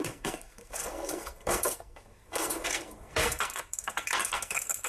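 Kitchen handling sounds while an egg wash is made: a few knocks and rustles, a sharper knock about three and a half seconds in, then a quick run of light clinks of a utensil in a small ceramic ramekin as the egg is beaten.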